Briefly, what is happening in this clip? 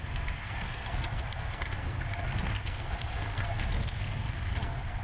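Wind buffeting the microphone in a loud, steady low rumble, with a continuous crackle and many scattered sharp clicks over it.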